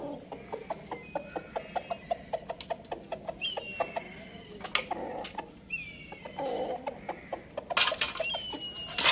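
Chickens pecking grain from a metal pan: a rapid run of light beak taps on the metal, with several short, falling, high-pitched calls from the birds and a few louder scuffles near the end.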